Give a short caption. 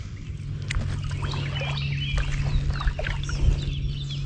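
Songbirds singing repeated short trilled phrases over quiet water sounds around a drifting kayak.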